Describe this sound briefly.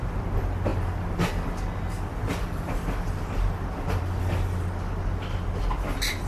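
Railroad passenger coach rolling along the track, heard from inside its open vestibule: a steady low rumble with scattered, irregular clanks and rattles, and at times a faint thin whine.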